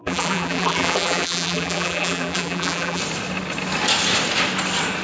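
Light clicks, taps and clatter of small objects being handled on a work desk, over a steady low hum.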